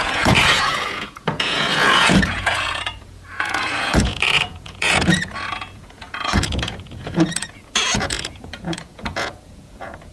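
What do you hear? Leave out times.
Revolving door being pushed round: a series of swishes, thunks, scrapes and clicks.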